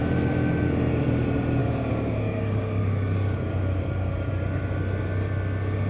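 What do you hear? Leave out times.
Suzuki GSX-S125's single-cylinder four-stroke engine running as the motorcycle is ridden.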